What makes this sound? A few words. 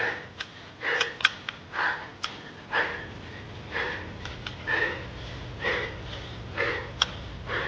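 breathing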